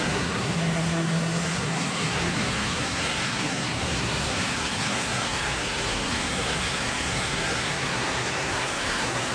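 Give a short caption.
Traffic on a wet, slushy street: a steady hiss of tyres on wet pavement throughout.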